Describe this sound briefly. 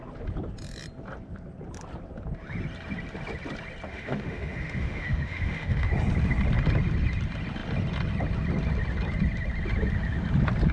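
Wind buffeting the microphone on a small open fishing boat.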